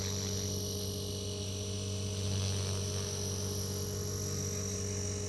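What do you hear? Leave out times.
Electric 500-size RC helicopter in flight: a steady rotor hum with a thin, high-pitched electric motor whine over it, holding even with only slight swells in level.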